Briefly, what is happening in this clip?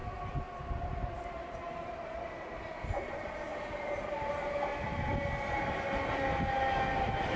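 Electrostar electric multiple unit arriving and braking. Its traction motors whine in several tones that fall steadily in pitch as the train slows, over wheel and rail rumble, growing louder as it comes in.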